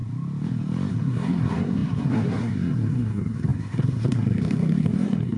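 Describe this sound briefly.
YCF 150 pit bike's 150cc four-stroke single-cylinder engine being ridden hard, its revs rising and falling again and again as the throttle is opened and shut, with a few short drops to a lower pitch.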